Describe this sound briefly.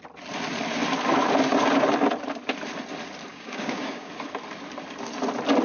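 Drainage-rock gravel poured from a plastic bag, the stones clattering onto the gravel bed and a plastic sump basin in four long pours, with quieter rattling and shifting of stones between them.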